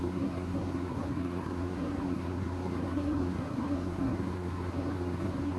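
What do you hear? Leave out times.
Diesel-engine-driven disc wood chipper running steadily under power, a constant low drone from the engine and disc.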